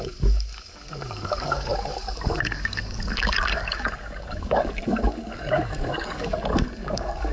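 Water gurgling and sloshing as heard through a camera held underwater, muffled, with a deep rumble and scattered short crackles.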